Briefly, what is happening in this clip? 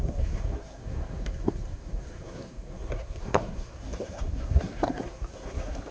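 Wind rumbling on the microphone, with scattered light clicks and ticks from a spinning reel being cranked to bring in a hooked fish.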